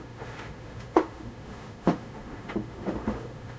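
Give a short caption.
A handbag and its contents being handled and packed.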